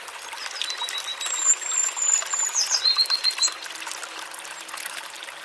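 Water trickling and splashing at the bottom of a hand-dug well as a digger works in the muddy water, with many small irregular splashes and clicks. A few thin, high whistled notes sound over it, like a bird, in the first half.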